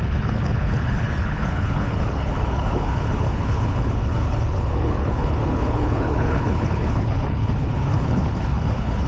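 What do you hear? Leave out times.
Two-seater go-kart driving at speed: a loud, steady rush of wind buffeting the kart-mounted microphone, with the kart's motor whining faintly underneath, its pitch drifting slightly.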